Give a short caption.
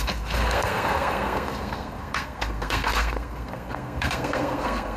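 Plastic bottom cover of an ASUS TUF Gaming A15 laptop being pried off with a pry tool: a series of irregular sharp clicks and snaps as the case clips let go, among handling rattles of the plastic.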